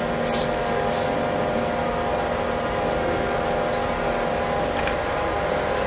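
Truck-mounted crane's diesel engine running steadily with a hum. From about three seconds in, birds chirp with short high calls, more often near the end.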